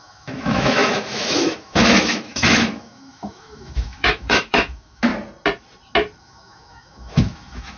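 Rustling swishes of thin flatbread dough being lifted and laid over a domed griddle with a long thin rolling pin, followed by a quick run of sharp knocks as the wooden pin strikes the boards and griddle.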